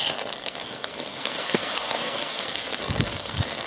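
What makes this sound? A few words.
rain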